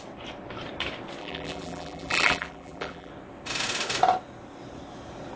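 Plastic makgeolli bottle being handled on a table: a click near the start, then a couple of short rustling, hiss-like noises, the longest about three and a half seconds in.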